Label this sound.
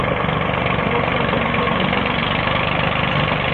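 tractor engine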